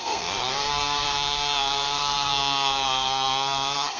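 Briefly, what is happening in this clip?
Two-stroke chainsaw ripping lengthwise along a log.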